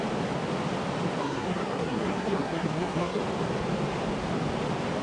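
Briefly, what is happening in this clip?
Waterfall rushing steadily, an even, unbroken noise of falling water.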